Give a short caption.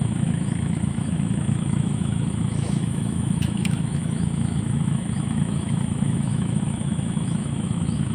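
Outdoor ambience: a steady low rumble, a constant high-pitched drone and a few short faint chirps.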